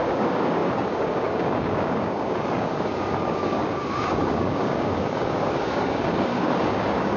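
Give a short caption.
Steady rush of wind over the microphone on a moving motorcycle, with engine and road noise underneath, holding an even level throughout.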